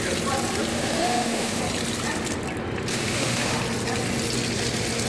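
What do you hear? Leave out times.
Foot-wash shower head spraying a steady stream of water onto bare feet and a rubber mat.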